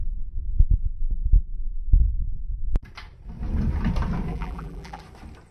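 A cat eating dry kibble: a few low thumps and short crunches close to the microphone. A cut about three seconds in brings a burst of rustling and shuffling that fades away.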